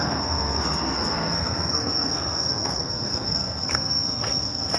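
Night insects trilling in one steady, high, unbroken tone, over a low even background noise with a few faint ticks.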